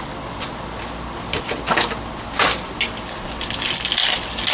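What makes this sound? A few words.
card pack wrapper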